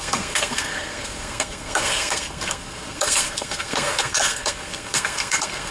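Wood fire crackling: scattered sharp pops and ticks, irregular, a few each second.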